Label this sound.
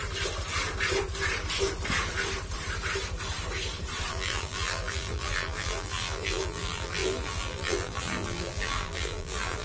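milking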